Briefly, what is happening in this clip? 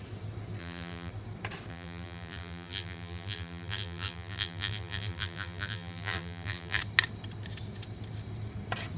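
Scattered light metallic clicks and taps as the scooter's final-drive gear case cover and its bearings are handled.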